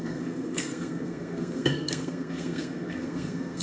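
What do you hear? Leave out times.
Someone eating garlic bread.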